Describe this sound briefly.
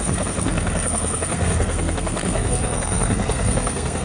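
Huey-type military helicopter hovering with a slung load, its rotor beating and turbine running steadily, with a thin steady high whine over it.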